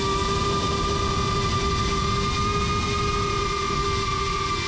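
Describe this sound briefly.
GEPRC Crown HD cinewhoop drone's motors and ducted propellers in flight, giving a steady whine over a low rumble.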